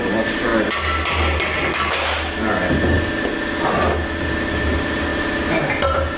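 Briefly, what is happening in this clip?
Hammer blows on parts of a 42RLE transmission being knocked free during teardown.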